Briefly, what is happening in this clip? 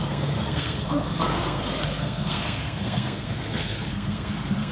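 Steady outdoor background noise.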